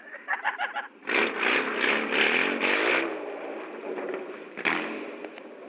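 Car engine revving hard as the car pulls away and drives off, starting loud and rough about a second in.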